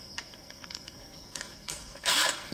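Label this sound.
impact driver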